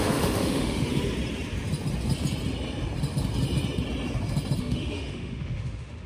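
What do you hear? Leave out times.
Diesel-hauled passenger train passing close by.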